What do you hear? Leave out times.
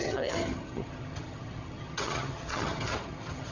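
Metal baking sheet clattering against the wire rack of a wall oven as it is slid in, a few sharp clicks and scrapes.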